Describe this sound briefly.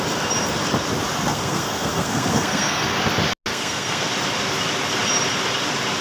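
Metal lathe running, its motor and gearing giving a steady mechanical noise.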